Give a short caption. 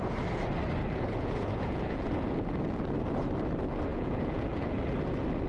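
Loud, steady rush of freefall airflow over a skydiving camera's microphone, unbroken throughout.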